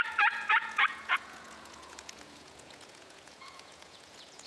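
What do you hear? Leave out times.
Turkey yelping.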